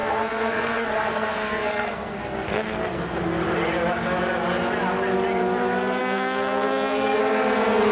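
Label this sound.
race car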